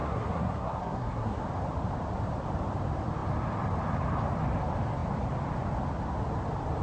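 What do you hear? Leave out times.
Low, steady drone of a distant engine under outdoor background noise.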